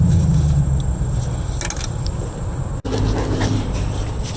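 Two sharp plastic clicks close together, about two seconds in, as an electrical wiring connector is unclipped by gloved hands, with faint rustling handling noise around them. A low hum fades out during the first second.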